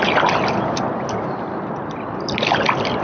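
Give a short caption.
Double-bladed kayak paddle strokes in the water: the blades dip and pull, with splashing and water dripping off the blades between strokes.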